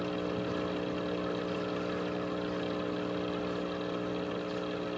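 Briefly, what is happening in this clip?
Aquarium air pump humming steadily, with air bubbling through the tank's box filter.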